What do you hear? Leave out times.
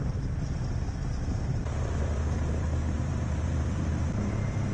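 Ski-Doo Grand Touring 600 snowmobile engine running steadily while the sled is ridden over snow, with wind rushing on the microphone.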